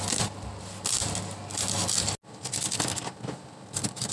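Kitchen knife cutting through crisp wafer cake sheets layered with minced meat on a wooden board: three crunching strokes, then, about halfway through, a run of small crackling clicks as the wafer breaks under the blade.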